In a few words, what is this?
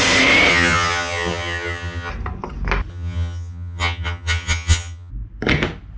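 power tool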